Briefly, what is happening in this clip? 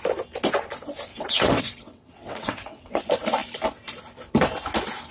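Rustling, scraping and tapping of a children's book box set and its books being handled and opened, in many short, irregular strokes.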